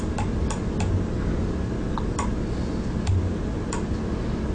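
Computer mouse clicking: a series of faint, irregular single clicks as spline points are placed one by one.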